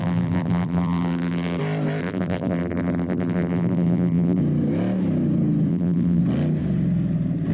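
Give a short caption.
Off-road buggy's engine revving hard under throttle as the buggy charges over dirt mounds, its note climbing and dropping several times.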